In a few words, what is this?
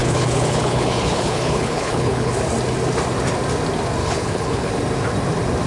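engine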